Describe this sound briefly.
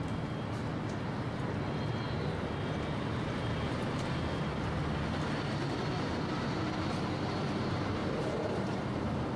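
Steady low rumbling background noise.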